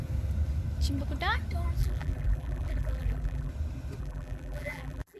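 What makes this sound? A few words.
car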